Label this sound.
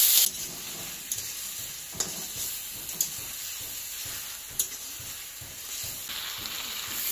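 frying food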